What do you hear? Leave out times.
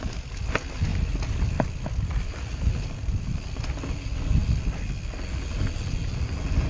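Mountain bike riding fast down dirt singletrack: a steady low rumble of wind on the microphone and tyres on the trail, broken by frequent sharp clicks and rattles from the bike over bumps and roots.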